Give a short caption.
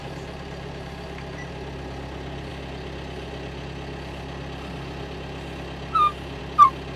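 John Deere tractor engine idling steadily, heard from inside the cab.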